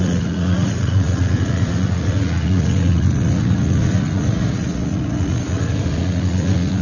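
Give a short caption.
Small gas engine of a string trimmer running steadily, its pitch easing off and picking up again as the throttle changes.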